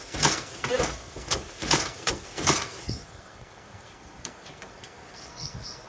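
A man's quick running footsteps thudding on a timber deck, about three steps a second, with heavy breathing, stopping a little over two and a half seconds in. After that it is quieter, with a few short high bird chirps near the end.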